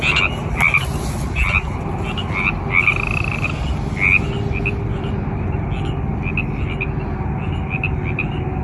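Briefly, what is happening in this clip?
A chorus of frogs calling.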